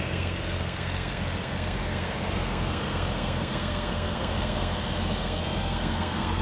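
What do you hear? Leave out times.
Miller Big Blue 600X welding generator's diesel engine running steadily, with an even low throb.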